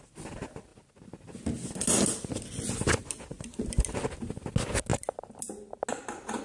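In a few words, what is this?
handling noise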